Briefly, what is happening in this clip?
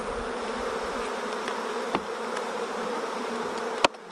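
A honeybee colony buzzing steadily around open hive boxes, a dense, even hum. A few sharp clicks of wooden hive frames being handled cut through it.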